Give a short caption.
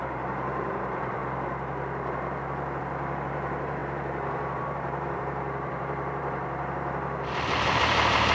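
Engine of an M35-series 2½-ton military truck running steadily.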